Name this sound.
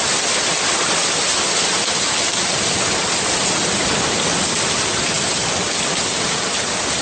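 hiss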